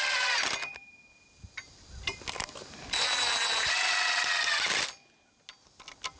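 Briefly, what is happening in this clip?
DeWalt cordless impact driver driving screws through a steel door hinge into a 2x4.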